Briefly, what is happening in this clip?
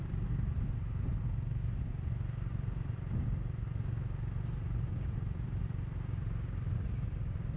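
Steady rumble of riding on a motorcycle: the small engine running under a heavy low wind rumble on the microphone.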